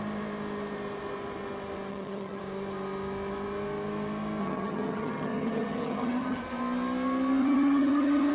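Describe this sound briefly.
Kawasaki Ninja ZX-6R's inline-four engine running at road speed, with almost no wind noise.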